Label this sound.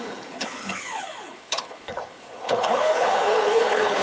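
electric tractor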